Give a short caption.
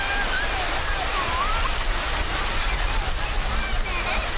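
Wind buffeting the microphone as a steady low rumble, over small waves breaking and washing at the water's edge.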